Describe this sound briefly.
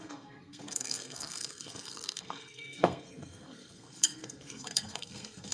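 A wire whisk beating a thin besan and cornflour batter in a glass bowl, with sharp clicks as it strikes the glass.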